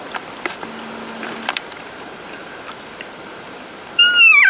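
Elk cow mew: a loud, high call that slides steeply down in pitch, starting near the end. Before it, a faint single click.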